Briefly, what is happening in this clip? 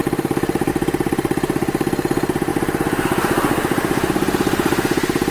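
A 48 cc four-stroke single-cylinder mini chopper engine idling with a steady, even beat.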